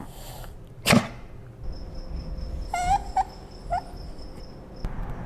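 Italian greyhound whining: three short, high cries about two and a half seconds in, after a single sharp, short noise about half a second in.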